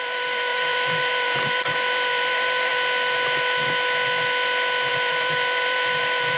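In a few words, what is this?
light fixture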